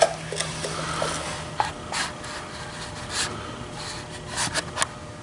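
Handling noises: scattered light clicks and rubbing over a faint low hum.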